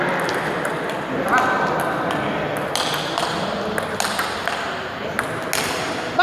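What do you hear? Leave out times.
Table tennis balls clicking on tables and bats in scattered single ticks, with voices in the hall.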